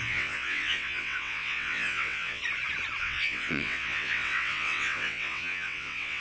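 A large flock of 19-day-old broiler chicks peeping steadily, a dense chorus of many overlapping chirps.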